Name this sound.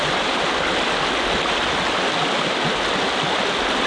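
creek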